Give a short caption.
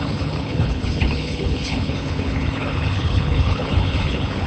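Komatsu high-reach demolition excavator's diesel engine running steadily under load as its jaws work the building's upper floors, with a few sharp cracks and knocks of breaking concrete and falling debris.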